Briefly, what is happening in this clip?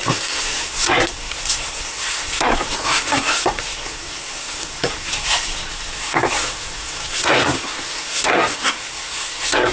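Cooking sounds.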